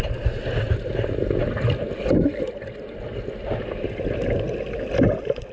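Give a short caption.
Muffled underwater sound of water sloshing and gurgling around an action camera held below the surface, with frequent irregular dull knocks and surges as it moves through the water.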